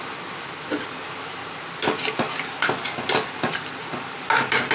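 A spoon stirring a wet meat curry in a pressure cooker, knocking and scraping against the pot in a run of irregular clicks, with a quick, louder cluster of knocks near the end.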